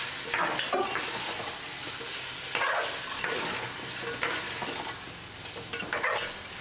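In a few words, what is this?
frying food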